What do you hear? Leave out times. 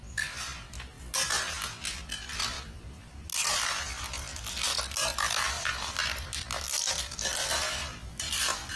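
Shells and utensils clicking and clinking against dishes, in a busy irregular run of short sharp knocks over a low steady hum.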